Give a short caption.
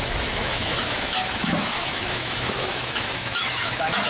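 Oyster omelettes of starch batter, egg, bean sprouts and cabbage sizzling on a flat-top griddle, with a wide metal spatula scraping and clacking on the plate as they are turned.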